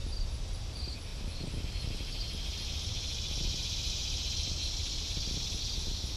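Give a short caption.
Summer insects in the open air.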